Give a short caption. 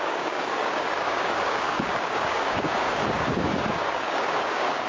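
Heavy rain pouring down in a steady, loud hiss.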